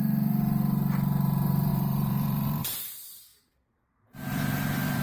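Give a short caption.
BAPRO ONE 230V plastering machine running steadily, its inverter-driven gearmotor and mixing pump making a low mechanical hum.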